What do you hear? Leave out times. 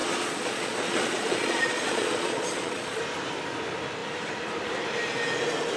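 Double-stack intermodal well cars rolling steadily past: steel wheels on rail with several thin squealing tones at different pitches and a clickety-clack over the rail joints.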